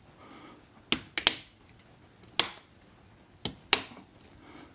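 Small flathead screwdriver tip clicking and scraping against a rusted screw head in an aluminum camper window frame, about six sharp clicks spread over three seconds. The tip is slipping on a screw that won't turn.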